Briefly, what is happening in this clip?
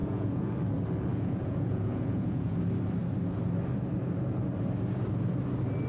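Steady drone of motorboat engines running on the lake, with a small helicopter flying low over the water.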